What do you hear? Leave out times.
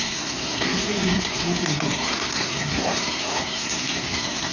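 Steel spoon scraping and clicking against a steel plate as it cuts through a soft spiced dough, over a steady hiss.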